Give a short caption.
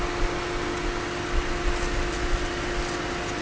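A car's electric radiator cooling fan runs with a steady hum.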